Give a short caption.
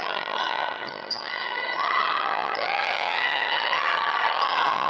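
Indoor volleyball play: ball hits and bounces mixed with indistinct players' calls and spectators' voices, all echoing in a large gymnasium.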